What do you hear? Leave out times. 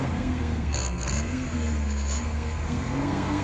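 VW Corrado G60's supercharged four-cylinder engine under hard running up a hillclimb, heard from inside the car. The engine note climbs and drops again and again as the driver accelerates and lifts between corners.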